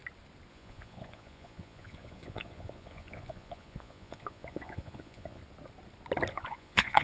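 Underwater ambience picked up through a camera housing: a low background hiss sprinkled with faint clicks and crackles, then a burst of louder sharp clacks and knocks about six to seven seconds in.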